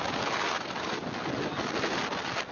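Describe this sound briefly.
Wind buffeting the microphone while riding a motorcycle through city traffic, a steady rush of moving air and road noise that swells and eases.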